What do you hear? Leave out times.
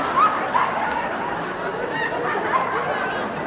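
Audience laughing and chuckling in a large hall, a dense mass of many voices.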